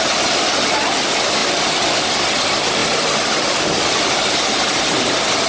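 CEMSA PWF fixed industrial high-pressure washer running, its 4 kW electric motor and piston pump driving a steady high-pressure water jet from the steel lance, heard as an unbroken rushing spray.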